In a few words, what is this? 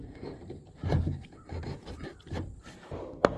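power saw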